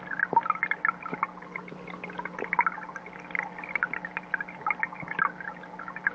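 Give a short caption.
Stream water trickling, heard underwater: a dense, irregular crackle of small ticks and pops over a faint steady hum.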